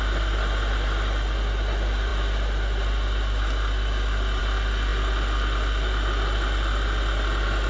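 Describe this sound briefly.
Viper 200 motorcycle running at a steady speed, heard from the moving bike itself: a constant engine drone over a low rumble that does not rise or fall.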